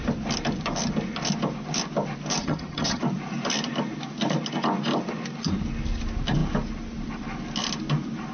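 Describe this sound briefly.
Spanner tightening the stern gland's adjusting nuts to compress fresh packing rope around the propeller shaft: a run of irregular metallic clicks, sometimes in quick clusters.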